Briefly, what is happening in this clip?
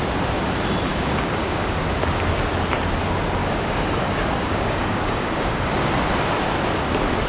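Steady rushing noise with a low rumble, from riding a mountain bike down a trail: wind buffeting the camera microphone and the tyres rolling over the ground.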